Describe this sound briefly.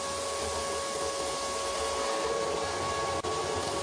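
Steady whine and rush of a vacuum extracting dust through the drill-press sanding table's dust port, with the drill press spinning the sanding drum; the pitch holds level, with small changes in the hiss.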